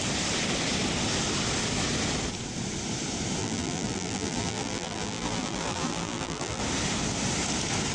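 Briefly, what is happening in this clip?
Ocean surf washing up the beach, with wind buffeting the microphone.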